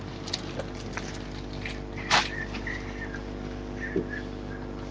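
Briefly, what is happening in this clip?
A steady electrical hum, typical of an aquarium's filter or pump.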